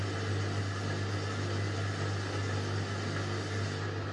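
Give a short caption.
Indesit front-loading washing machine running, its drum turning a load of laundry, with a steady low motor hum.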